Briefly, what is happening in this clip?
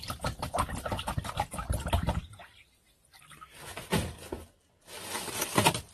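A stream of water pours and splashes into a plastic tub over submerged brass lamp parts.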